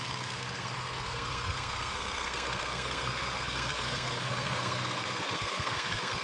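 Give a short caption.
Ursus C-360 tractor's four-cylinder diesel engine running steadily while pulling a cultivator through tilled soil.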